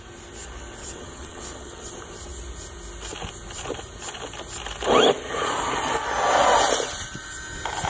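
Axial EXO Terra RC buggy's electric motor whining in bursts as it is throttled up a dirt climb, with a sharp rising whine about halfway through and more rising and falling whines near the end, over the tyres scrabbling in loose dirt.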